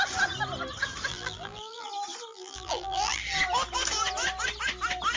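Many young chicks peeping in quick, overlapping high chirps while a small child laughs.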